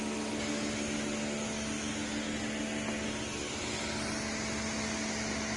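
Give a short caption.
Pressure washer running steadily: the pump motor hums under the hiss of the water jet striking floor tiles.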